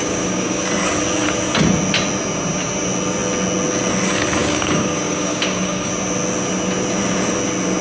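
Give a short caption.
Twin-shaft shredder running steadily with a constant motor hum while its blades grind up small toy balls, giving scattered short cracks and snaps.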